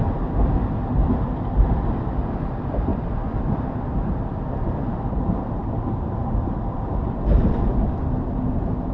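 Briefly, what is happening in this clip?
Car driving at road speed, heard from inside the cabin: a steady low rumble of tyres and engine.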